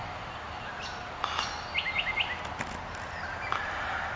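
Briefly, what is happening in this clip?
Birds calling in open bushland.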